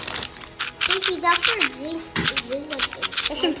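Sharp plastic clicks of a magnetic 4x4 speed cube being turned by hand, coming in quick irregular bunches from about a second in, over voices talking in the room.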